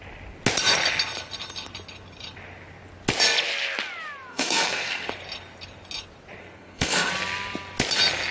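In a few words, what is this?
suppressed pistol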